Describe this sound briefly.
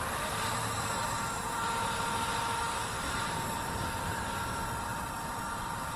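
Blade 230S V2 electric RC helicopter in flight, its brushless motor and rotor giving a steady, high-pitched whine.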